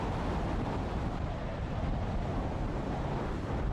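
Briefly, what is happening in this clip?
Off-road vehicle driving on a rough sandy dirt track: engine and tyre noise with wind rushing over the microphone, changing abruptly a few times.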